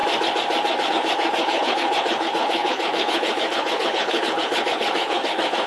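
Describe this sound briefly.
Electric sewing machine running steadily.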